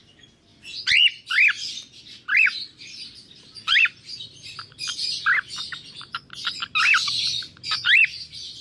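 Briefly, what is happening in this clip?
A cockatiel calling.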